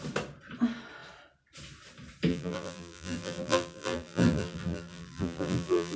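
Handling noises of things being moved about on a table: scattered knocks and clicks with plastic bag crinkling, and a brief gap a little under one and a half seconds in.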